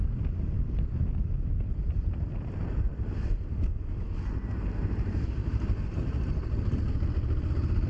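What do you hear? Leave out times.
Honda CB500X motorcycle at road speed: wind rushing over the microphone, with the parallel-twin engine running steadily underneath.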